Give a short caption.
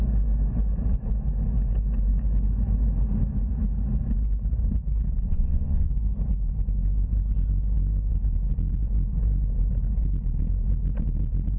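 Steady low rumble of wind and road noise on a bicycle-mounted camera riding along a main road, with cars passing close by.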